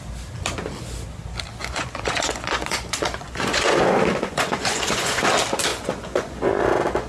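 Plastic snack wrapper crinkling as a cookie package is handled and opened: a run of irregular sharp crackles with two longer rustles about four and seven seconds in.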